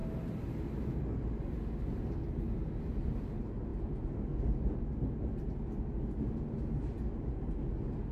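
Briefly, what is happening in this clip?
VLocity diesel railcar running steadily through a tunnel, a continuous low rumble with no let-up.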